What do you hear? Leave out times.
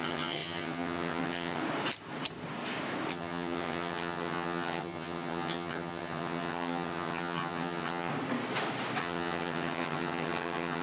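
A cleaver chopping king crab legs on a wooden chopping block, in irregular sharp knocks over a steady kitchen roar.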